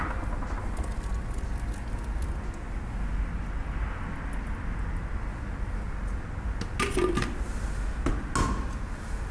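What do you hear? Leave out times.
Metal spoon stirring thick ginger dressing in a clear plastic food pan, with scattered clicks and knocks as it taps the container, over a steady low hum.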